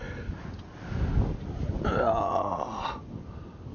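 A man's wordless vocal sound, a drawn-out groan of about a second that starts halfway through, over low rustling.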